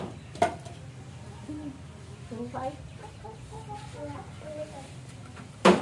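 Chickens clucking with short, scattered calls. There is a sharp knock about half a second in and a louder bang just before the end.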